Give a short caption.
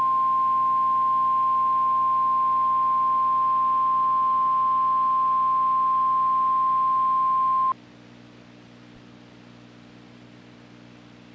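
NOAA Weather Radio Required Weekly Test alert signal.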